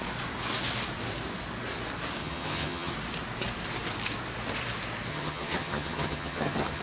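Tomato plant leaves and stems rustling and brushing as the plants are pushed aside. There is a crackling burst right at the start and a few more brushes near the end, over a steady high hiss.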